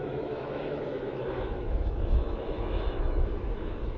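The twelve 10 cc OS model engines of a 1:10 scale Dornier Do X flying-boat model running together in flight, a steady multi-engine drone. A low rumble joins about halfway through.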